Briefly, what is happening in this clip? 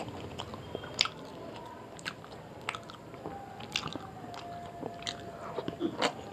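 Close-miked eating sounds: a man biting and chewing pieces of spicy chicken curry, with frequent sharp wet clicks, smacks and some crunching.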